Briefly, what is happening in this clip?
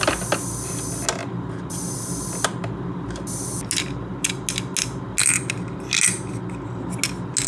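Hard plastic clicks, taps and knocks as the parts of a toy refrigerator, its miniature plastic food pieces and a small plastic cup are handled and set down.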